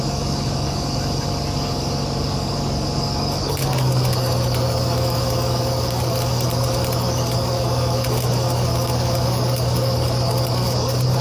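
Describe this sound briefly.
Truck-mounted borewell drilling rig running steadily with a low hum.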